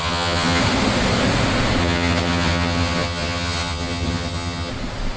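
Ocean surf washing onto the beach, a steady rushing that swells louder over the first few seconds, with wind rumbling on the microphone.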